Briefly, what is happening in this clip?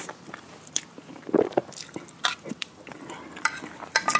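Close-miked eating sounds: a woman spooning up and chewing a creamy green dessert topped with crumbled chocolate cookie.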